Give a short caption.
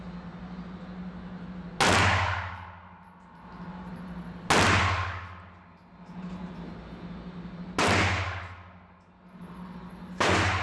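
Semi-automatic pistol fired in an indoor shooting range.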